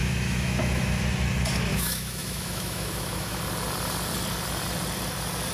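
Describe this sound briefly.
Pressure washer's gas engine running steadily under an even hiss of high-pressure water spraying.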